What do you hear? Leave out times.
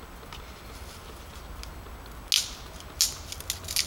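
Knife working a wooden stick: a series of separate sharp wood snaps and cracks, about eight of them spaced irregularly.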